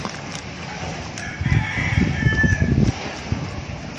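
A rooster crowing once, faintly, a single call of about a second and a half starting shortly after the first second. Soft rustling and bumps of hands handling a newborn puppy on a blanket sound underneath.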